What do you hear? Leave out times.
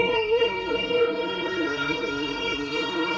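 Diesel locomotive's horn sounding one long steady blast as the train approaches, over the rumble of the train.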